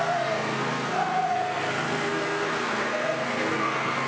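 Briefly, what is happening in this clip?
A ride-on lawn mower's small petrol engine running steadily as it drives along towing a load.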